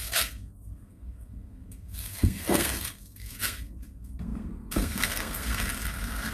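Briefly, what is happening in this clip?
Scissors snipping a brown paper bag into small scraps, a quick run of short cuts.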